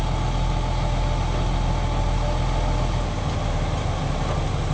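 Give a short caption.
Heavy diesel engines of a bogged Komatsu D85ESS bulldozer and the Sany SY215C excavator recovering it, running steadily.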